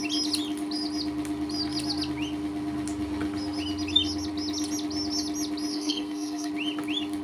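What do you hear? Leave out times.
Chicks and a duckling peeping: a stream of short, high peeps, each sliding downward, over a steady low hum.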